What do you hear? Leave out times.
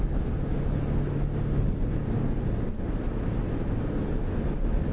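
Car driving steadily at highway speed, heard from inside the cabin: a steady low rumble of engine and tyre noise with a faint hum.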